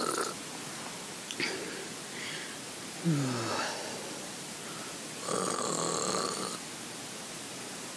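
A person imitating snoring: one snore ends about half a second in and a second long snore comes about five and a half seconds in, with a short falling vocal sound between them.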